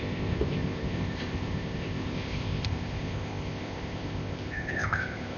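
Steady low city background rumble, with a short, high bird chirp about four and a half seconds in and a fainter one at the very start.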